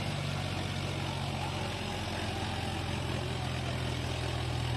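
Tractor diesel engine running steadily at a constant speed.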